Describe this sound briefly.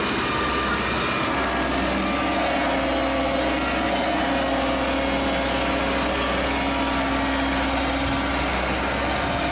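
Diesel engine of an Iseki crawler tractor running steadily under load as it drives down into a paddy field.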